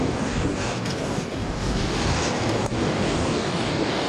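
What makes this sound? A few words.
waves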